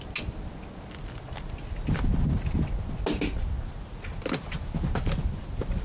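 Cardboard shipping box being opened and its packaging handled: a few sharp clicks and knocks over low rustling and bumping.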